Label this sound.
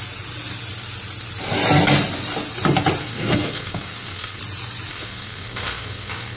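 frying fish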